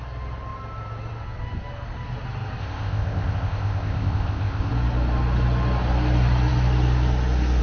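Wakasa Railway 'Showa' diesel railcar pulling away from the platform: its diesel engine runs with a deep, steady hum that gets louder about two and a half seconds in as it throttles up.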